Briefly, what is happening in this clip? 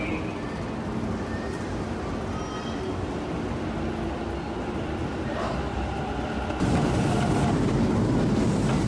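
Kintetsu limited express electric train in an underground station, running along the platform with a steady rumble of wheels on rail that echoes in the enclosed station.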